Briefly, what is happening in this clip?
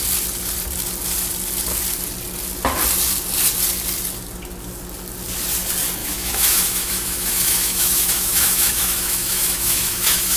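Silicone spatula stirring and scraping thick soap batter in a plastic pitcher.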